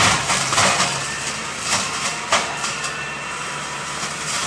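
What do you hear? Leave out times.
A steady mechanical hum, like a motor running, with a few short bursts of crackling, crunching noise.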